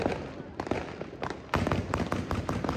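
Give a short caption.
Jorge JW4011 and Tropic TB251 consumer firework cakes fired as a salute fan.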